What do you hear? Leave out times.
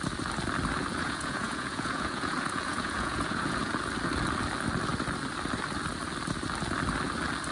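Heavy rain falling steadily as an even hiss.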